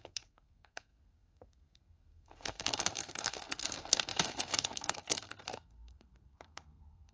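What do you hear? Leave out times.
Crinkling and tearing of a plastic snack wrapper and its foil inner wrap as hands handle the pack, open it and pull the foil back from a plastic tray. It comes in three spells with short quiet pauses between them.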